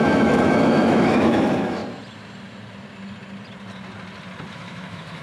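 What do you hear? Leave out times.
Cab noise of a Challenger MT875E track tractor running at about 8 mph: a loud, steady drone with a steady whine.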